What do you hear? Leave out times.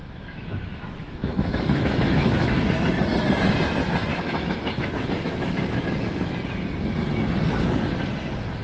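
Loaded freight wagons of a long train rolling past close by: steady wheel-on-rail rumble with the rhythmic clickety-clack of wheelsets crossing rail joints.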